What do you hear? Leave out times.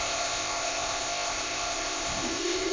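Small drill press running steadily with a thin whine, its fine bit spinning freely.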